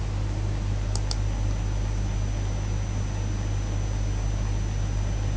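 Two quick computer mouse clicks about a second in, over a steady low hum.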